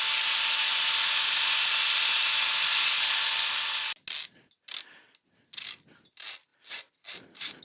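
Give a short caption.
Cordless drill with a sanding disc running at a steady whine in two spells, power-sanding a turned wooden lid on the lathe.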